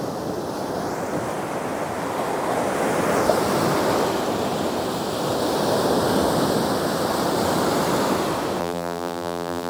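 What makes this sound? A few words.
ocean surf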